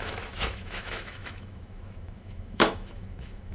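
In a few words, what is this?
paper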